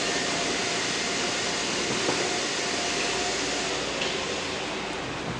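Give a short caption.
Workshop noise.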